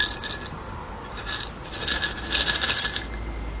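Wooden toothpicks rattling inside a plastic toothpick dispenser as it is shaken by hand, in several short bursts, the longest and loudest about two to three seconds in.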